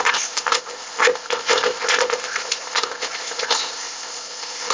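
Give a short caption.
Small metal hand tools and pocketknife parts clicking and clinking as they are handled on a wooden workbench: a long string of sharp, irregular clicks.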